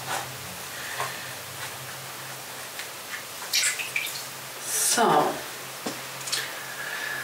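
Water wrung from a kitchen dish sponge dripping and trickling back into a plastic tub of paper-pulp water, faint, with a short splash about three and a half seconds in.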